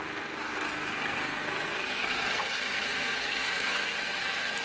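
A small passenger motorboat's engine running steadily while under way.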